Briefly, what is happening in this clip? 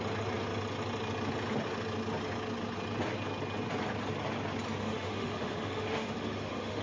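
Heavy construction-machine diesel engine running steadily, a constant low drone with scattered faint clicks.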